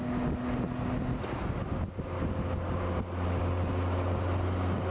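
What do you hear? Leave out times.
Honda Gold Wing's flat-six engine running under way, holding steady speeds with a few shifts in pitch, with wind buffeting the microphone.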